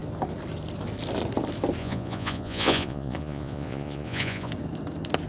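Monofilament gill net rustling and crackling as a fish is worked free of the mesh by hand. Scattered sharp clicks and knocks run through it, the loudest about two and a half seconds in, over a faint steady low hum.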